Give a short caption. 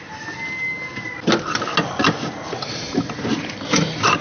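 Hand-tool work on a diesel fuel pre-filter: a 14 mm open-end spanner and metal fittings clicking and clinking.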